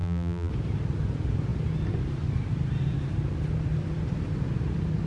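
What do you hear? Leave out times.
A steady low engine rumble runs throughout.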